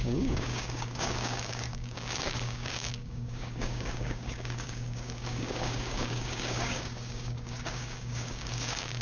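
A clear plastic bag holding skeins of yarn crinkling and rustling as it is handled, in irregular bursts, the loudest about two seconds in.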